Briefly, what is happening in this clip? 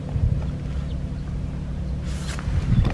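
Irregular sharp plastic clicks and knocks as the grey plastic cover of a pier-side ferry-call switch box is handled.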